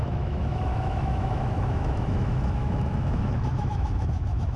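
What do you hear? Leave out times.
Two-seater go-kart running at speed, its motor note rising and falling as the kart speeds up and slows through the corners, under heavy wind rumble on the kart-mounted microphone.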